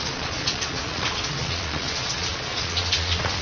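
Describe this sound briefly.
Steady rain, a dense patter of drops, with a low rumble that swells and fades underneath and a faint steady hum.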